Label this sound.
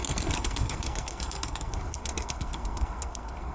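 pigeon wings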